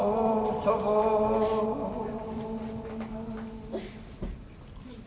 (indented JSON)
{
  "title": "Spanish Synagogue, jeruzalemska street",
  "date": "2000-10-07 13:50:00",
  "description": "Cantor of the Brno Jewish community Arnošt Neufeld sings service in the Spanish Synagogue in Prague",
  "latitude": "50.08",
  "longitude": "14.43",
  "altitude": "209",
  "timezone": "Europe/Prague"
}